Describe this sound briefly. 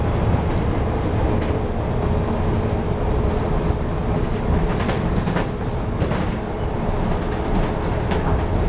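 Interior noise of a Volvo B12M articulated bus under way: a constant low drone from the diesel drivetrain and road, with rattles from the body.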